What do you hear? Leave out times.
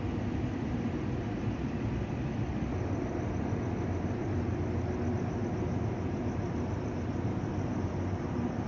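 Idling coach bus engines and traffic: a steady low hum.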